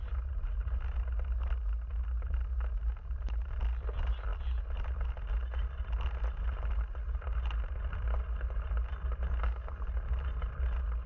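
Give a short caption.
Strong headwind buffeting the microphone of a camera mounted on a mountain bike, over the steady rolling noise of its tyres on a dirt farm track.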